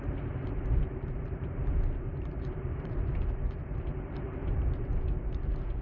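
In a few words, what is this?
car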